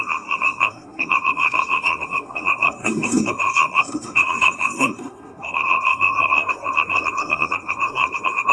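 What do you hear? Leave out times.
Frogs calling.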